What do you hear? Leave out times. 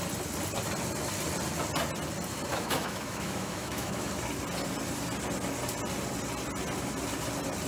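Lobster boat's engine running steadily.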